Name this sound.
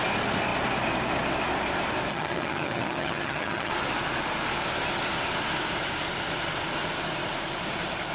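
diesel locomotive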